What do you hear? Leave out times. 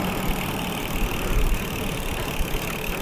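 A motor vehicle's engine running steadily close by.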